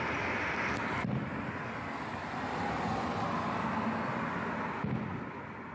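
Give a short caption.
Fireworks shells bursting overhead.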